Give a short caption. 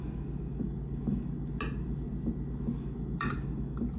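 A metal fork clinking against a glass baking dish while spreading beaten egg over a casserole.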